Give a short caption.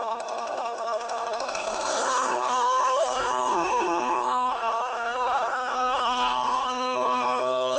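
Small engine of a radio-controlled Staggerwing biplane running in flight.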